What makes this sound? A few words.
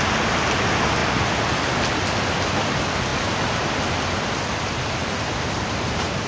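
rain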